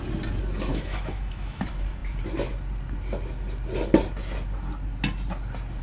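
Scattered light clinks and knocks of cooking utensils and pots being handled, with the sharpest knocks about four and five seconds in.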